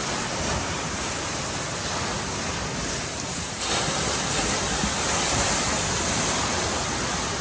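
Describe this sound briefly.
Large king-tide waves surging and breaking against a concrete seawall, a continuous rushing wash that swells as each wave crashes, with wind buffeting the microphone.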